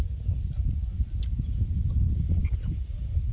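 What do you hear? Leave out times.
Wind buffeting the microphone: an uneven low rumble that rises and falls in gusts, with a few faint clicks.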